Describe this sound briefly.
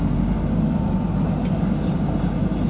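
JCB 3DX backhoe loader's diesel engine running steadily under load while the backhoe arm digs and dumps soil. A few sharp knocks stand out.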